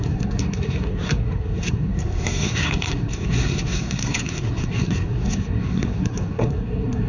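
Paper banknotes rustling and clear plastic binder pouches crinkling as cash is handled and a pouch page is turned, with scattered light clicks and two sharper clicks, about two and a half and about six and a half seconds in.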